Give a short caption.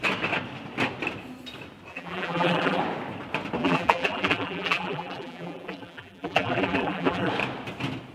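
Knocks, taps and scraping as a white trim board is handled and pressed into place across the top of a window. There are sharp clicks throughout.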